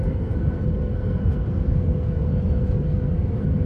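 Cabin noise of a Boeing 737 MAX 8 heard from a window seat over the wing: its CFM LEAP-1B jet engines running with a steady low rumble and a steady hum, while the aircraft is on the ground.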